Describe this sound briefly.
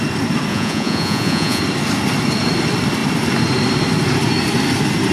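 A motor engine running steadily.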